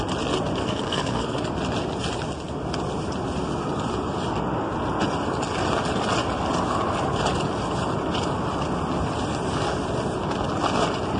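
Wind blowing across the phone's microphone, a steady rushing noise, with scattered short rustles and clicks from the phone being handled.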